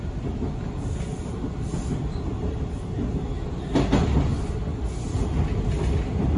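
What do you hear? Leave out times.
TTC Line 2 T1 subway train running on surface track, heard from inside the front car: a steady low rumble of wheels on rail.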